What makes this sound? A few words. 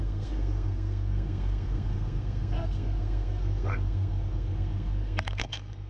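outboard motor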